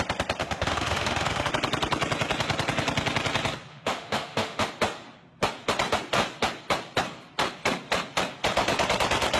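Celebratory gunfire from rifles. First comes a long stretch of rapid automatic fire. About three and a half seconds in it breaks into separate shots, a few a second, with a brief pause. Rapid fire resumes near the end.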